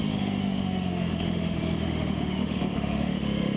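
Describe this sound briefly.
Dirt bike engine running hard under the rider's throttle, its pitch rising and falling.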